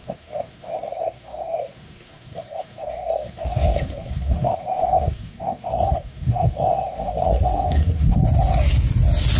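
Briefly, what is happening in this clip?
Spotted dove (terkukur) cooing in a long string of short, repeated phrases.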